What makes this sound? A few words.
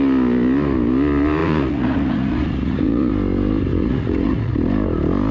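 dirt bike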